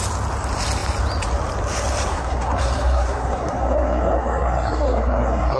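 Footsteps through grass and dry leaves, under a steady low rumble on the microphone.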